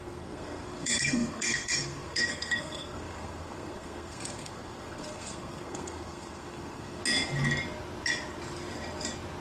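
Glassware clinking: sharp, ringing glass-on-glass clinks, a cluster of four about a second in and another cluster about seven seconds in.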